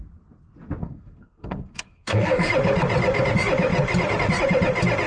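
Starter cranking a 1990 Ford F-350's 7.3 IDI diesel V8, cutting in suddenly about two seconds in after a few light clicks, with a steady whine and a fast, even beat of compression strokes, after a shot of ether into the open intake; the engine does not catch.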